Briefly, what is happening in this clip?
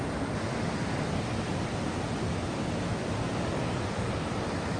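Velo de Novia waterfall, a tall cascade, with its falling water rushing in a steady, unbroken roar.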